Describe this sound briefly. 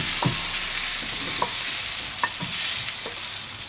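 Freshly fried diced bell peppers sizzling as they are tipped from a hot frying pan into a stainless steel bowl.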